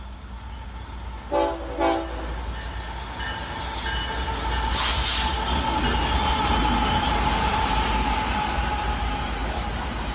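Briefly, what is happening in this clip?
Train led by two diesel locomotives approaching and passing.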